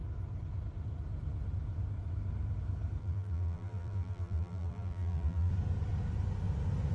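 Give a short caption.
Union Pacific diesel locomotives leading a long manifest freight train, approaching with a low engine rumble that grows steadily louder.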